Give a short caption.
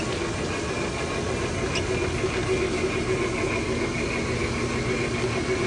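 Bachmann three-truck Shay, a large-scale model locomotive, and its train running on garden track: a steady hum of motor and gearing with wheels rolling on the rails.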